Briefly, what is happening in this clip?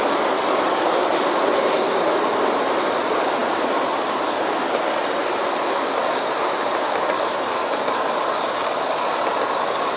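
A long G-scale model freight train's cars rolling steadily past down a grade on outdoor garden-railway track: a continuous, even noise of many small wheels running on the rails.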